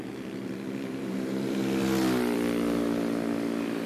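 A motor vehicle passing close by. Its engine note rises and grows louder, peaks about two seconds in, then drops in pitch as it goes past, over the steady running of the rider's own engine.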